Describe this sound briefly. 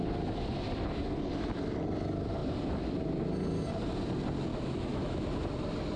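Go-kart engine running hard from the driver's seat, its pitch climbing as the throttle is held on the straights and dropping back as the driver lifts into the corners, again and again, over a steady rushing noise.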